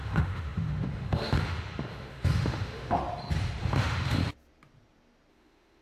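Basketball bouncing on a hardwood gym floor, several sharp bounces ringing in the large hall. It cuts off suddenly about four seconds in.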